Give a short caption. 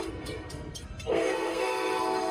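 Amtrak Pacific Surfliner train horn sounding the grade-crossing signal: two long blasts, a short one and a final long one, the last the loudest.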